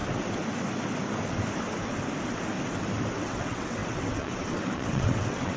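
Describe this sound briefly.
Steady rush of a small mountain waterfall pouring over a rock ledge into a stony stream bed.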